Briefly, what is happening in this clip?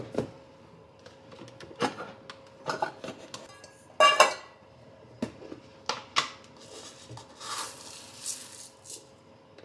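Kitchen clatter: dishes and utensils clinking and knocking in a string of separate sharp sounds.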